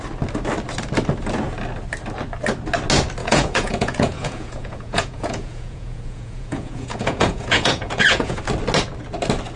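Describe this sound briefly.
Plastic housing of a Canon PIXMA MP-series printer being handled and pried apart by hand: irregular clicks, snaps and knocks of plastic parts, with a few louder knocks.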